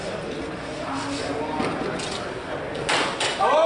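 Steel longsword bout in a large hall: murmuring voices, then sharp impacts of the exchange about three seconds in. A loud shout rising in pitch comes near the end.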